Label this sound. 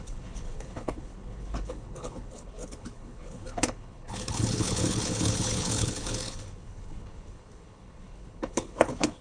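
sewing machine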